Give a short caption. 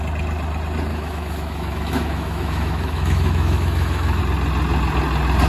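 Swaraj 742 NXT tractor's diesel engine running with a steady low note.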